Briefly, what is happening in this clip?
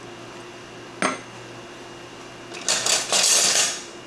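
Dishes and metal utensils clinking.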